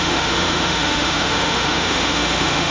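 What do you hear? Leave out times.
The 35 HP engine of a Hud-Son Oscar 336 Pro bandsaw mill, just started.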